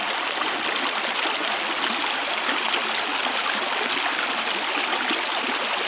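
Shallow stream running: a steady, even flow of water.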